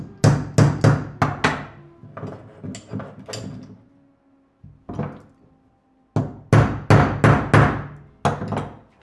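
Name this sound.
hammering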